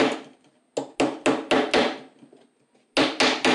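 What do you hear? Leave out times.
Hammer driving electrical cable staples, in quick runs of rapid blows.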